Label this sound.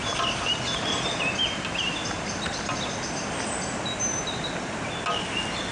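birds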